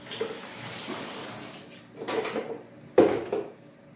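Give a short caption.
Water running from a kitchen tap as plastic bowls are rinsed in a steel sink, with plastic bowls knocking and clattering as they are handled and set down.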